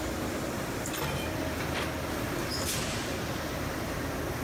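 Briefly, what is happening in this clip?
Bradbury / Herr Voss loop cut-to-length steel coil line running: a steady machine hum.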